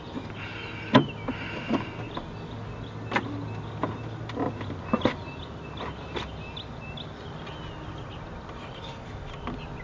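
Scattered light plastic clicks and knocks as a Vespa LX's horn cover is unclipped from the legshield and the trim beading handled. Faint short chirps sound in the quiet background.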